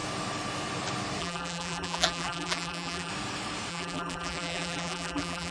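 Ford F-150's 5.4-litre Triton V8 idling steadily, its exhaust flowing freely from a tailpipe that the aluminium foil has blown clear of. Two light clicks come near the middle.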